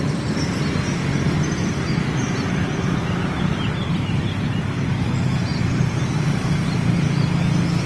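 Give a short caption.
Steady outdoor street ambience: a continuous low rumble of road traffic, with faint short bird chirps now and then.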